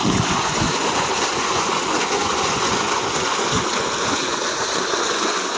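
Irrigation water flowing steadily into a cotton field, a continuous even rushing.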